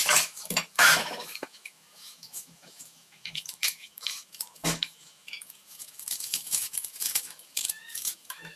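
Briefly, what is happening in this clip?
Kitchen handling sounds on a tiled counter.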